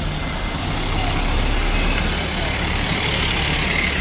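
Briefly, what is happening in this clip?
Cars driving over a level crossing in a town street.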